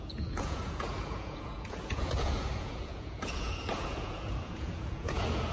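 Badminton rackets hitting a shuttlecock in a fast rally: a string of sharp pops, about one every half second to a second, the loudest about two seconds in, each ringing briefly in the hall.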